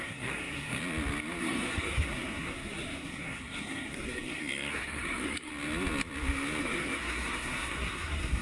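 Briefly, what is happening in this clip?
Dirt bike engine heard from on board at full race pace, the revs climbing and dropping again and again through the corners and shifts, with wind rumbling on the microphone.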